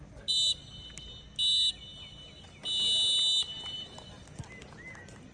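Referee's whistle blown three times: two short blasts and then a long one, shrill and high-pitched. This is the full-time whistle ending the match.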